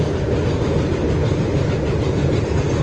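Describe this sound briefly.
BOXN open freight wagons of a goods train rolling past at speed: a steady, loud rumble and clatter of steel wheels on the rails.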